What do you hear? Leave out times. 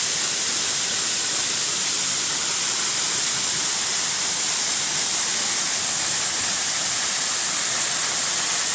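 Waterfall pouring over a rock face: a steady, loud rushing hiss, brightest in the high range.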